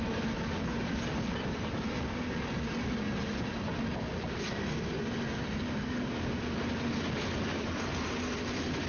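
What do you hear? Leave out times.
Freight cars of a long mixed freight train rolling steadily past: a continuous loud rumble and clickety-clack of steel wheels over the rails as boxcars and tank cars go by.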